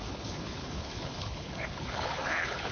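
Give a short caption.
Ducks quacking.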